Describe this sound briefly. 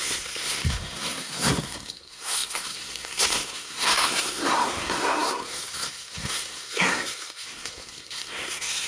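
Rummaging in a backpack: irregular rustling and crinkling of the bag's fabric and contents.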